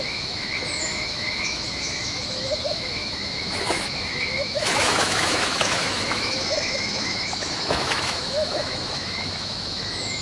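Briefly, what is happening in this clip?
Frogs croaking and insects trilling steadily at a pond edge, under a row of repeated short chirps.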